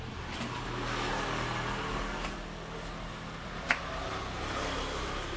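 A motor vehicle's engine running close by, its note shifting and swelling for a couple of seconds, with one sharp click a little past three and a half seconds in.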